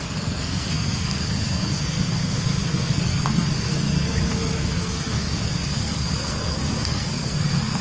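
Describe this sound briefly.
Steady outdoor background noise: a constant high-pitched hum over a low rumble.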